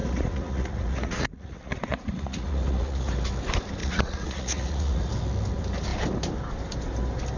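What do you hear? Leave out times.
Fishing boat's engine running with a steady low rumble under wind noise on the microphone, with scattered clicks and knocks.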